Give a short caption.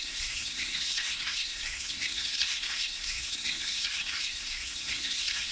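Hot oil sizzling steadily with fine crackling as minced-meat kebab patties deep-fry in a large wok.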